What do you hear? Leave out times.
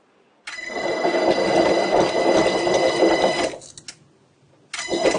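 Old sliding-spindle bench lathe running in repeated thread-cutting passes, the tool bit scraping a thread into a spinning wooden cylinder with a steady whine from the machine.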